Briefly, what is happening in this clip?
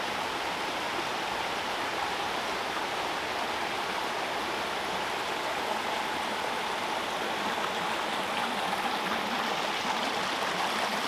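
Small spring-fed brook running over rocks and spilling down a little cascade: a steady, even rush of water.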